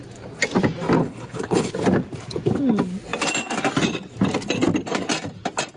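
Glass mugs, glasses and bottles clinking and knocking together as a gloved hand rummages through a bin of glassware, a busy run of sharp clicks.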